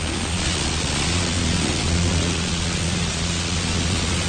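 Self-serve car wash pressure wand spraying soapy water onto a car: a steady hiss of high-pressure spray.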